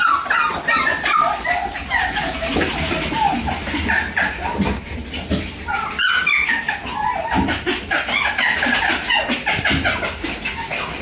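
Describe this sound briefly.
F1B mini goldendoodle puppies playing, giving many short high yips and whines.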